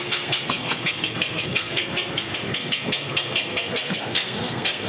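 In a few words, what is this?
spatula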